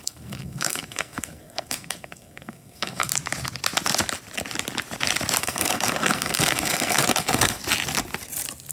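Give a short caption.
Foil blind-bag packets being torn open and crinkled by hand.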